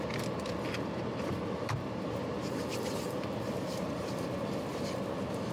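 Steady background noise inside a stopped car's cabin, with a few light clicks and one sharper knock about one and a half seconds in.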